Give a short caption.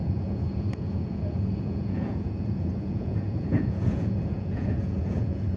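Electric tram running, heard from inside the car: a steady low hum with rumble and clatter of the wheels on the rails.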